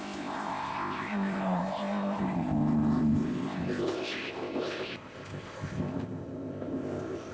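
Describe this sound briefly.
Drift cars sliding through a corner at full throttle: engines revving, their pitch rising and falling again and again as the throttle is worked, over tyre squeal and skidding.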